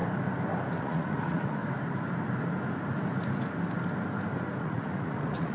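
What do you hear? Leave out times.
Steady running noise inside the passenger cabin of an E2 series Shinkansen train in motion: a low rumble with a hiss over it and a few faint clicks.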